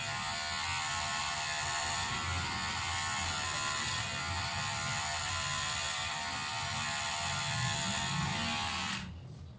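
Electric hair clipper running with a steady high buzz as it is run over the side of the head, switched off abruptly about eight and a half seconds in.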